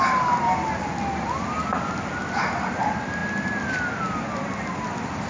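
An emergency vehicle siren wailing in slow rising and falling sweeps, each about four seconds long, over a low steady rumble. A single sharp pop about one and a half seconds in.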